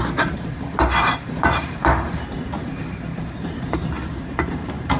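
Kitchen knife chopping soft roasted chilies on a plastic cutting board: irregular sharp knocks of the blade against the board, the three loudest a little after one and two seconds in.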